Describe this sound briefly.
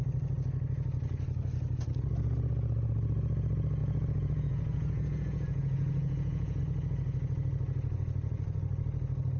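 Yamaha MT-07 (FZ-07) 689 cc parallel-twin engine and exhaust running at low revs, its pitch rising and falling a little with the throttle while the bike rides.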